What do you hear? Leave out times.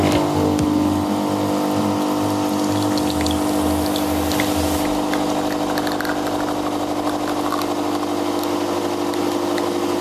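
Commercial bean-to-cup espresso machine running steadily as it pumps an espresso shot into the cup.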